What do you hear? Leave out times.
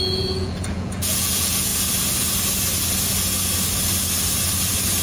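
NJ Transit passenger train coming to a stop.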